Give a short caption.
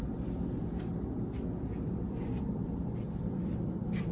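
Steady low room hum with a few faint, light clicks.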